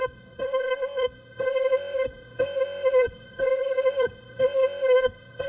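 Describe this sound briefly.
Tape leader tones.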